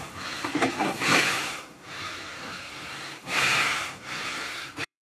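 A person breathing heavily under a cloth hood: a few loud, noisy breaths, the strongest near the end, before the sound cuts off suddenly about five seconds in.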